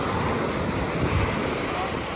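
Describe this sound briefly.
Sea surf breaking and washing on the shore as a steady rush of waves.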